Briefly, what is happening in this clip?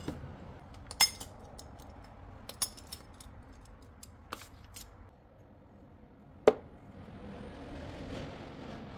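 Aqua Mist English Muffle textured glass being cut by hand: sharp clicks and snaps as the glass is scored and broken, and as the pieces clink. There are about a dozen clicks.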